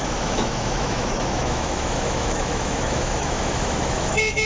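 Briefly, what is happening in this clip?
Race truck's engine running hard under load, heard from inside the cab, with steady road and wind noise; the engine pitch shifts up and down as the truck goes through the corners and along the straight.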